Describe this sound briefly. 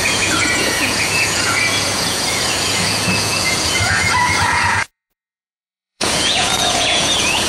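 Dawn chorus of many birds singing and calling at once.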